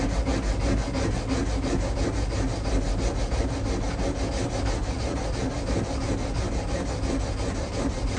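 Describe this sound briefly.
Steel woodblock carving knife being honed on a 1000-grit diamond stone: continuous back-and-forth rubbing strokes of the blade on the diamond plate, with two brief breaks. The edge is being touched up rather than reshaped.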